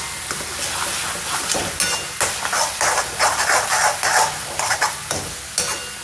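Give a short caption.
Onion paste frying in oil and ghee in a pan, being stirred. A few scattered clicks come first.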